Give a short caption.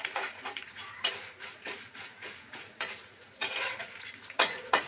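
A metal spoon scraping and clinking against a metal kadhai as urad and chana dal are stirred in hot oil, with a light frying sizzle underneath. The scrapes and clinks come irregularly.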